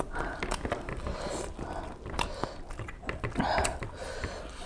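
Close-miked wet chewing and lip smacking of two people eating rice and beef curry with their fingers, with many sharp mouth clicks.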